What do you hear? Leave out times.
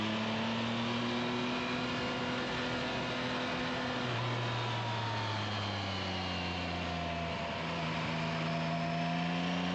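Yamaha Tracer 9 GT's 890 cc inline-three engine under way, its pitch rising and falling several times with the throttle, over a steady rush of wind and road noise.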